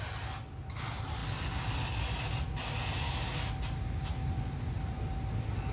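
Steady low rumble of a distant diesel train approaching the station. A steady high hiss runs over it and drops out briefly twice.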